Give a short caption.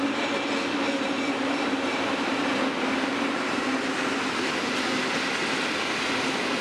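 PKP EP08 electric locomotive hauling passenger coaches past at low speed, with a steady hum from the locomotive over the rumble of wheels on rail.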